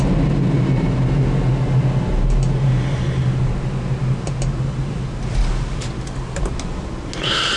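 Scattered computer mouse clicks, single and in pairs, over a steady low electrical hum, with a short scraping rustle near the end.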